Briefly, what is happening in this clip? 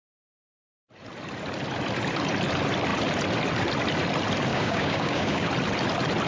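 Split Rock River rushing over rapids, a steady noise of running water.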